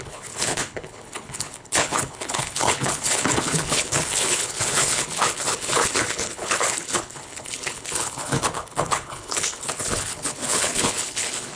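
Thin cellophane wrapper crinkling as it is handled, a dense run of irregular crackles.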